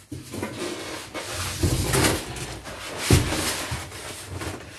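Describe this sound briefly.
Styrofoam packing blocks and plastic-wrapped embroidery-machine parts being handled: irregular knocks, thuds and rustling.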